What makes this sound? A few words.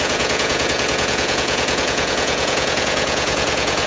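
rifle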